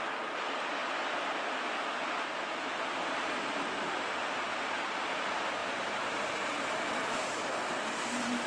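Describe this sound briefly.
Double-deck S-Bahn push-pull train pulling out and rolling past, a steady rolling noise of steel wheels on rails.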